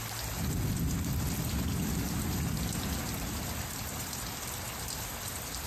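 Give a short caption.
Steady rain falling, with three low rolls of thunder that break suddenly and die away.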